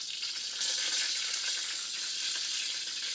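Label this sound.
water tap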